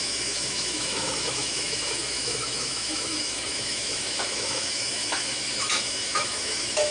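Kitchen faucet running steadily into a stainless steel sink while canned string beans are rinsed in their can. From about halfway in come a few sharp clicks, then a quick run of four louder metallic clinks near the end as the can knocks against a metal saucepan to tip the beans in.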